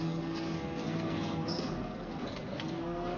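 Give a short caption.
Peterbilt 379 truck.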